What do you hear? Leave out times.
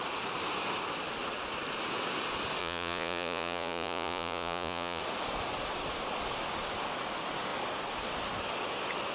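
Waterfall pouring over rocks into a pool: a loud, steady rush of water.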